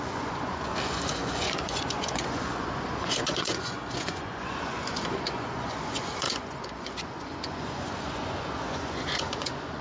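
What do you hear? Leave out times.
Steel frame and cable reel of a push-rod sewer inspection camera clicking and rattling now and then as it is handled and the cable is fed out, over a steady background noise.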